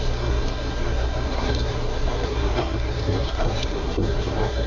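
Printed paper cube poster being handled and folded close to a laptop's built-in microphone: scattered faint rustles and small taps over a steady electrical hum.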